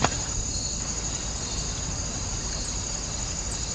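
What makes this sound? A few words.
crickets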